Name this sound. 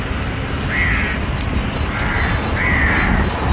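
crow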